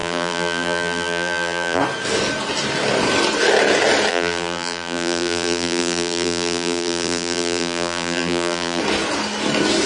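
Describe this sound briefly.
Hand-held electric mixer running steadily, its beaters whisking egg-yolk cake batter in a plastic bowl.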